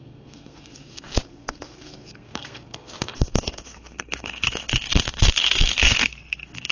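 Plastic ice cream wrappers crinkling as packs are handled in a store chest freezer: scattered crackles that build to a dense rustle about four and a half seconds in, then die down.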